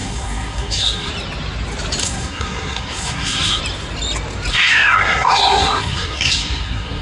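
A cat gives one drawn-out meow, about a second long and falling in pitch, a little past the middle.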